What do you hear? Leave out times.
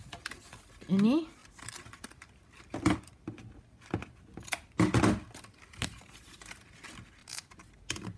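Stiff 9 mm plastic strapping band being tucked and pulled through a tight woven ketupat by hand: scattered sharp clicks and rubbing of the plastic strips, with a few louder handling noises.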